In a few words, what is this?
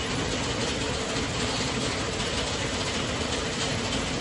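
reeling machine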